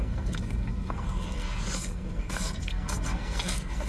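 Close-miked eating of fries and an onion ring: soft chewing and wet mouth sounds with scattered small clicks, over a steady low hum.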